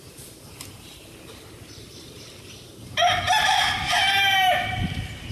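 A rooster crowing once, about three seconds in: a loud cock-a-doodle-doo of several short syllables ending in a longer held note.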